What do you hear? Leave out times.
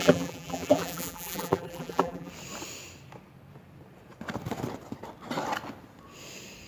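Cardboard packaging being handled: a box slid out of its paper sleeve and its lid flaps opened, with scraping and rustling and scattered taps and clicks.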